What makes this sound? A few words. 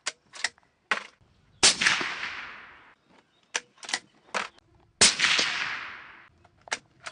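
rifle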